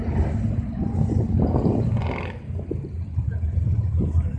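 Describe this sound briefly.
Engines of off-road trucks running in a mud pit, their revs rising and falling.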